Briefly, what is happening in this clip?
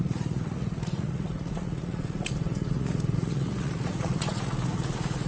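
A small engine running steadily with a fine rapid pulse, plus a few light sharp clicks.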